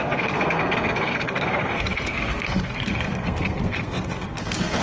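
Skateboard (longboard) wheels rolling over paving stones: a steady rolling rumble with scattered short clicks, more of them near the end.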